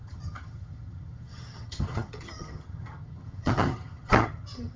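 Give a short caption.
Trading cards being handled and sorted by hand.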